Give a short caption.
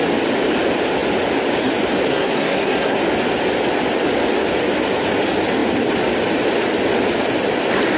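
Shallow river running over stones in a riffle: a steady, even rush of water.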